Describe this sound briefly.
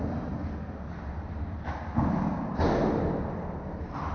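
Ice hockey skates scraping and carving on the ice.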